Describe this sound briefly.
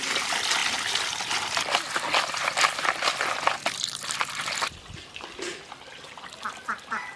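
Water gushing from a hand pump's spout into a bamboo basket of cut goat offal being washed, pulsing with the pumping and splashing over the pieces.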